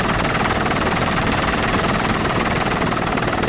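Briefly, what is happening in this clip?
Helicopter in flight heard from inside the cabin: steady rotor and engine noise with a thin, constant high whine.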